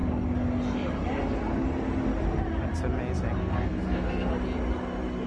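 Loud exhibition-hall ambience: a steady low rumble with a few held low tones that shift in pitch every second or two, and voices in the background.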